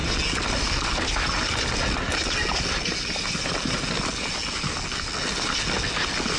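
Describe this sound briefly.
Mountain bike riding down a dirt forest trail: knobby tyres rolling and skidding over dirt, rock and roots, with the bike rattling and knocking over the bumps. Wind buffets the microphone.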